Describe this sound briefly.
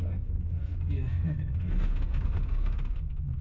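Steady low rumble inside a moving gondola cabin running on its haul rope.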